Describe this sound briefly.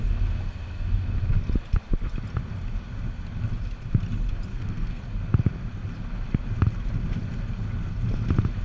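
Open-sided Pinzgauer off-road truck driving along a bumpy dirt track: a continuous low rumble with many body rattles and knocks as it jolts over the ground.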